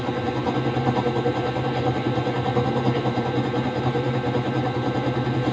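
A steady low mechanical hum, like a motor running at idle, with a fine rapid flutter and no change in pitch.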